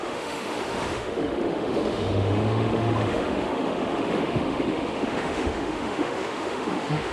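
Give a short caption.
A fast river current rushing and splashing over rocks, heard close to the microphone as a steady wash of water noise.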